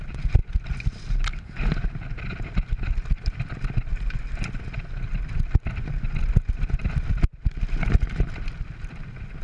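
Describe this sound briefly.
Mountain bike descending rough gravel singletrack at speed: tyres on loose stones, with the bike clattering and knocking over bumps, and heavy wind rumble on the microphone.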